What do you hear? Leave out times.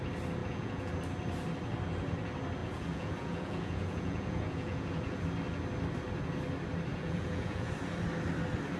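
Epson SureColor S40670 large-format printer running as it prints a vinyl banner: a steady mechanical hum with a faint steady tone.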